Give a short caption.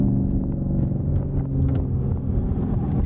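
Chevrolet Camaro SS 1LE's 6.2-litre V8 heard from inside the cabin, running at a steady drone as the car drives along.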